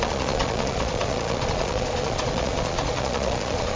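Computer mouse button clicked over and over, several quick clicks a second, on a scroll arrow. Under the clicks is a steady low hum and a faint high whine.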